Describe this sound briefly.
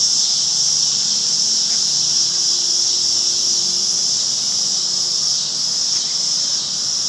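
Steady outdoor insect chorus, a continuous high-pitched shrilling such as crickets and katydids make on a summer evening.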